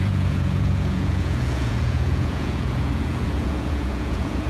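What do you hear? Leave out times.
A mobile crane's engine runs steadily as it hoists a load.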